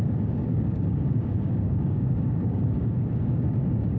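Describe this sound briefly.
Jet airliner cabin noise in flight: a steady low drone of engines and rushing air heard from inside the cabin.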